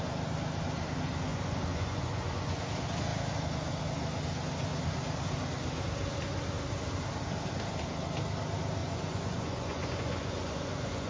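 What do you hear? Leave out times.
Fishing trawler's engine running steadily, a low even drone with no change in speed.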